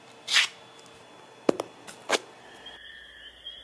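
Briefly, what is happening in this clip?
Ender 3D printer running.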